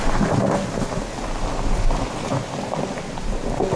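BMW X3's tyres rolling over a loose dirt and gravel track, stones crunching and crackling under the wheels in irregular pops, over a steady low rumble.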